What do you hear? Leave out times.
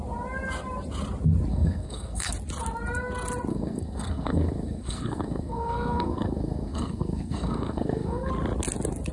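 Brown tabby kitten purring steadily close to the microphone, with short high mews now and then, the sound of a kitten seeking affection. A few sharp clicks.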